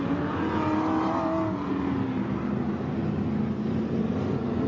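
Several figure-8 dirt-track race cars' engines running hard together, their pitches rising and falling as they accelerate and pass.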